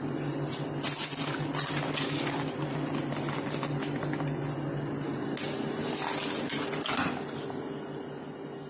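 Cabbage leaves being handled and put into a steel cooking pot: scattered crisp rustles, crackles and light knocks, in two clusters, over a steady low hum.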